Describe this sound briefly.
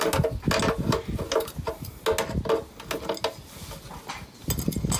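Irregular metal clicks and clinks of an adjustable spanner worked on the rear axle nut of a Razor E200 electric scooter to take the rear wheel off, with duller handling knocks and rubbing between.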